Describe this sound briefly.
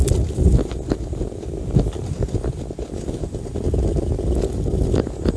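Curved hand pruning saw cutting a cherry tree branch in uneven strokes, with scattered scrapes and clicks, over a low wind rumble on the microphone.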